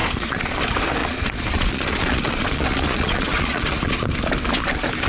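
Mountain bike rolling fast over rough singletrack: a steady rumble and hiss of tyres on dirt and rock, with constant rattling clicks and knocks from the bike, and one sharper knock about four seconds in.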